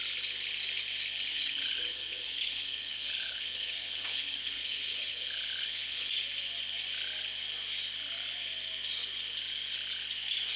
Koforidua, Ghana - Suburban Ghana Soundscapes 4: the Pond
A part of field recordings for soundscape ecology research and exhibition.
Rhythms and variations of vocal intensities of species in sound. Hum in sound comes from high tension cables running near the pond.
Recording format: Binaural.
Recording gear: Soundman OKM II into ZOOM F4.
Date: 22.04.2022.
Time: Between 00 and 5 AM.